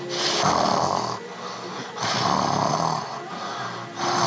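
A person making three drawn-out breathy noises with the mouth and throat, each about a second long, with short pauses between.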